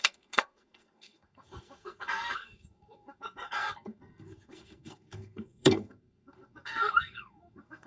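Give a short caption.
Sharp clicks and knocks of plastic and metal parts handled by hand, with chickens clucking in the background.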